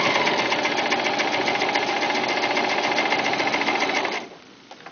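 Toyota FSG325 sewing machine running steadily, stitching through two layers of vinyl with a fast, even needle rhythm, then stopping about four seconds in.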